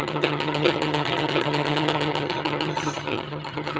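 Domestic sewing machine stitching a t-shirt seam and hem at a steady speed: a rapid, even clatter of the needle over a low hum. It stops abruptly just before the end.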